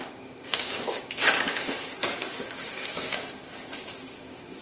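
Paper flour bag rustling and crinkling as whole wheat flour is scooped out of it with a spoon, in several short bursts that die away near the end.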